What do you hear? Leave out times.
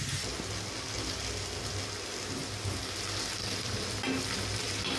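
Chopped okra sizzling as it fries in oil in a steel kadai, stirred with a spatula.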